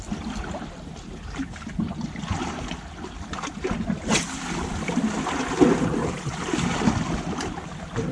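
Sea washing against a rocky shore, with wind buffeting the microphone. A single sharp click comes about four seconds in.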